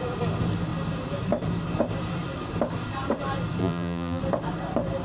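Cleaver chopping beef on a wooden stump chopping block: about seven sharp knocks, unevenly spaced, beginning about one and a half seconds in, over a steady background noise.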